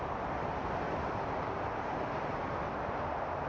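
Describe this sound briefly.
Loud, steady jet-engine roar of a narrowbody Airbus airliner touching down and rolling out on the runway.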